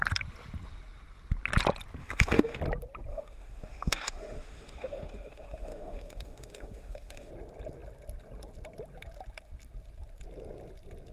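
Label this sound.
water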